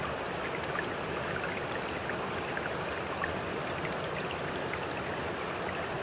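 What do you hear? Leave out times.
Steady rushing-water ambience, like a running stream.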